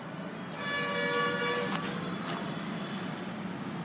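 A vehicle horn sounds once, a steady tone lasting about a second, over the low hum of street traffic.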